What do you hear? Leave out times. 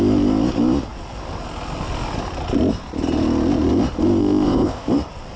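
2015 Beta 250RR two-stroke enduro bike engine under hard riding.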